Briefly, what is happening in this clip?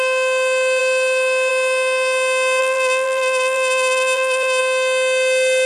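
ASC T-121 outdoor warning siren sounding a steady alert signal: one loud, held pitch with a ladder of overtones and no rise or fall, swelling slightly in loudness now and then.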